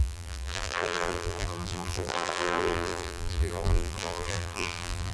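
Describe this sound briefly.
Footsteps crunching and scuffing over debris.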